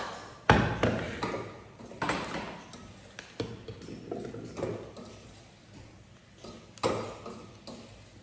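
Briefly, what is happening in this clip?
Kitchenware clattering: a stainless steel Thermomix mixing bowl being lifted out and set down with its plastic accessory, and a utensil stirring in a steel pot. Irregular knocks and ringing metallic pings.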